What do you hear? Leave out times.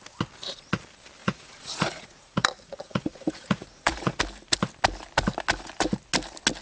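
Repeated sharp knocks of a hammer tapping wooden stakes.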